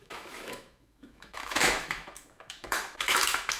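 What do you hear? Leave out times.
Cardboard toy box and clear plastic packaging tray being opened and handled.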